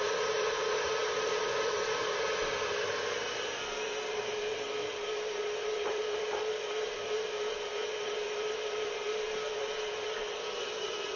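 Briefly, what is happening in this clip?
KitchenAid Ultra Power Plus stand mixer running steadily.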